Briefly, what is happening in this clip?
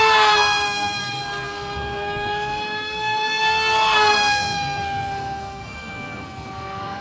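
Tiny 8 mm electric motor spinning a direct-drive prop on a micro foam delta wing: a steady high whine with many overtones.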